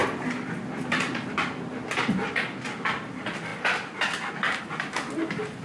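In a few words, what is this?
dog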